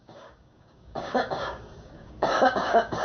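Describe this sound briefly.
A woman coughing in repeated fits: about ten bouts of sharp coughs, one after another, with short pauses between them.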